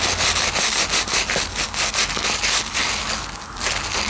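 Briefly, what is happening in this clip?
Kitchen scrub sponges squeezed and squished by hand in thick soap foam: wet squelching with dense crackling of the suds.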